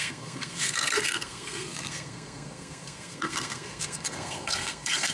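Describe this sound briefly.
Steel brick trowel scraping and slapping wet cement mortar on clay bricks, with sharp metallic clinks and taps as bricks are set and the mortar trimmed.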